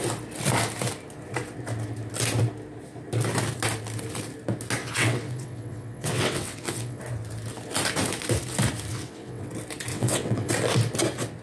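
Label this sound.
plastic wrap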